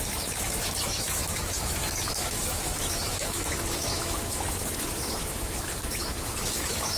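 Water trickling and splashing steadily at a fish pond's surface, with many small, quick splashes as a crowd of fish takes the scattered feed.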